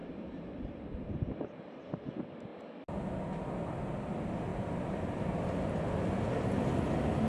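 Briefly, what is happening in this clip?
A locomotive-hauled passenger train running past close by.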